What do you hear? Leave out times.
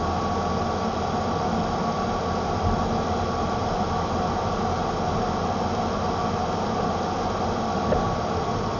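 BMW M20 2.0-litre straight-six of a 1987 E28 520i running at a fairly steady engine speed, a high-mileage engine (nearly 400,000 km) that runs well.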